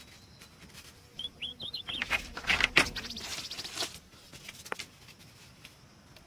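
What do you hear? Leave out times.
Thin wooden poles being handled and laid across a pit, with rustling and light knocks of wood.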